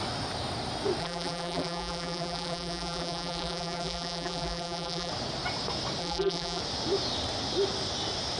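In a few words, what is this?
bird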